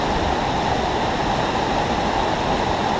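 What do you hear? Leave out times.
Steady rush of water pouring through a river spillway.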